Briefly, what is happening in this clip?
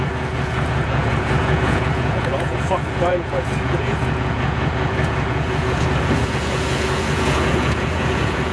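Fishing boat's engine running steadily under way, a fast even low pulse with a constant hum over it.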